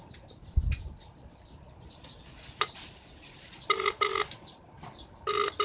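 Mobile phone on speaker playing the ringing tone of an outgoing call: short double beeps repeating about every second and a half, starting about three and a half seconds in, after a few faint handling clicks. The call goes unanswered.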